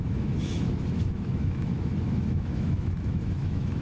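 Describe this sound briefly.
Steady low cabin rumble inside an Airbus A350-900 taxiing on the ground, with its Rolls-Royce Trent XWB engines at idle and a faint steady whine on top.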